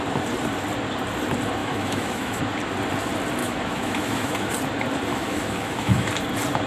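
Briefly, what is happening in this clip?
Hands squishing and kneading a soft mash of boiled potato and soaked sago pearls in a plastic bowl, over a steady hiss.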